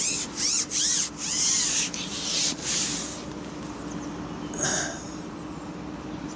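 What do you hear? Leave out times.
Steady hum of distant road traffic.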